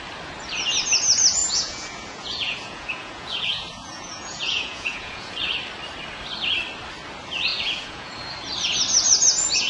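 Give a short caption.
Songbirds on the lakeshore calling.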